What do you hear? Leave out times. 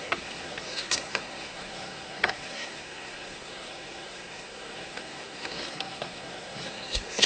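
Irregular light knocks and clatter of hollow bamboo poles, lashed together with rope, as the platform is handled and shifted, with some rustling.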